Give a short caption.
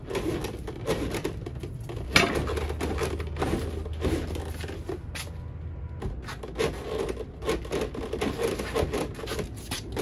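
Handling noise from heavy electrical cable being pulled and worked into place.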